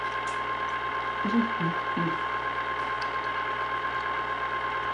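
Motor of a tabletop chocolate fountain pumping cheese sauce, running with a steady mechanical whir. It carries a constant tone and a fast, even pulsing.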